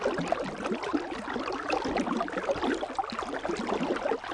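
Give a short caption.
Gentle lake waves lapping: a continuous, even patter of small splashes and trickling water with no larger breaking waves.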